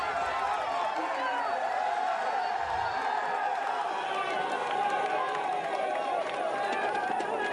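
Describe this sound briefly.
Roadside crowd of cycling spectators shouting and cheering the passing riders, many voices overlapping in a steady din.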